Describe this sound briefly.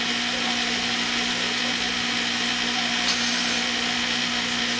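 A steady mechanical hum with a constant low tone over an even hiss, unchanging throughout.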